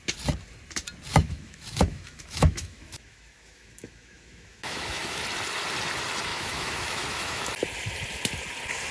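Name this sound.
knife chopping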